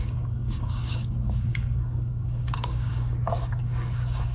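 A spoon scraping and tapping in an oatmeal cup, in short scattered scrapes and clicks over a steady low hum. A sharper knock comes about three and a half seconds in, as the cup is set down.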